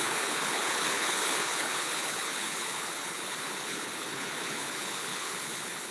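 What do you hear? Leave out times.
Small sea waves breaking and washing up a sand beach.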